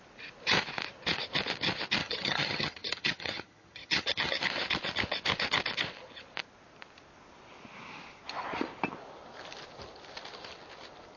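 Ferrocerium rod struck hard and fast with a knife, throwing sparks into tinder. It comes in two runs of rapid scrapes, one of about three seconds and one of about two, and the tinder catches.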